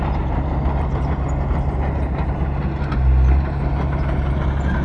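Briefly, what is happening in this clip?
Bulldozer's diesel engine running steadily at working revs.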